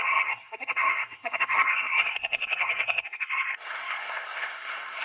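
Hens clucking in a quick run of short rising-and-falling calls; about four seconds in it cuts to applause.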